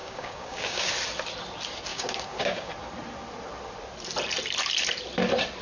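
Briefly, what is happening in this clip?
A spatula stirring and squishing a wet corn-flour and semolina dough in a plastic bowl, with irregular wet squelches and scrapes, as warm water is worked in little by little to set the batter's consistency.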